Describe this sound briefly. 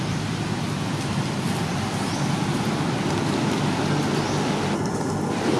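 A motor vehicle's engine running steadily as a low hum outdoors.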